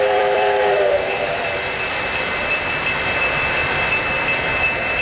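A sound-equipped O-scale model train sounds a multi-note chime, a chord held steady until it cuts off about a second in. The train then runs past on the three-rail track with a steady rolling rumble, over a thin high tone with faint regular ticks.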